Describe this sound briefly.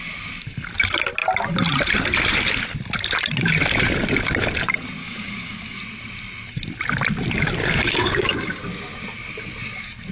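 Scuba diver breathing through a regulator underwater: quieter hissing inhalations alternate with loud rushes of exhaled bubbles, about three bubble bursts in the stretch.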